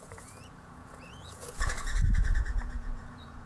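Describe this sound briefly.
Adult mourning dove flapping its wings and taking off from the nest.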